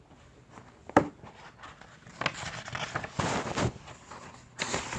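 Pages of a paperback picture book being handled and turned: a sharp tap about a second in, then paper rustling and flapping through the middle and again near the end.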